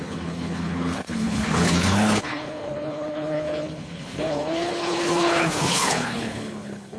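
Off-road race buggy engines at high revs, their pitch rising and falling. The sound breaks off sharply about two and a half seconds in, then a buggy engine grows louder as it passes close about four and a half to five and a half seconds in, and the sound cuts out just before the end.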